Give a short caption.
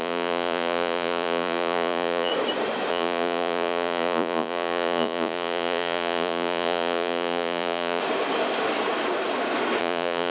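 750 mm narrow-gauge steam train running, heard from a carriage: a steady rumble and clatter of wheels and coach.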